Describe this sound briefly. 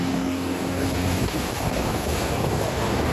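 Motorboat engine running under wind buffeting the microphone.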